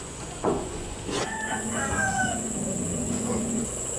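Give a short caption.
Steady high-pitched insect chirring, with a few short animal calls over it.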